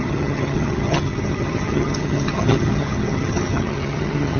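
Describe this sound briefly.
A steady engine drone, from a fire apparatus or rescue-tool power unit, runs with scattered knocks and clanks of rescue work on the car.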